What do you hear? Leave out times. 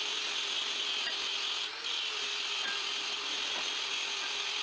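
Steel brake discs and a spacer plate clinking and knocking as they are handled.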